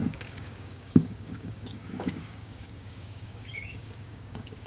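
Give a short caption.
Handling noise from a CD changer's laser pickup assembly being gripped and worked on: three short knocks of plastic parts.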